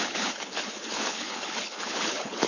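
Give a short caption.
Leaves, ferns and twigs rustling and crackling irregularly as people push on foot through dense forest undergrowth, with footsteps on the leafy ground.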